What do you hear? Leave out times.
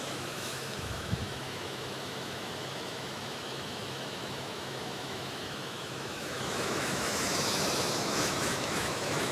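A jet of water from a spray nozzle hissing as it washes down an orchid plant and its pot.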